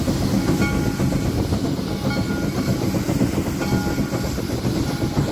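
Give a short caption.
1947 Baldwin Mikado steam locomotive running with a steady rumble.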